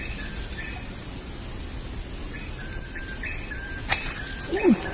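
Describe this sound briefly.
Outdoor swamp ambience: a steady high-pitched insect drone.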